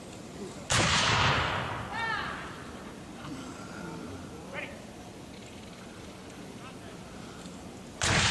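Two black-powder musket shots fired with blanks, the first about half a second in and the second near the end, some seven seconds apart. Each is a sharp crack with an echo that dies away over about a second.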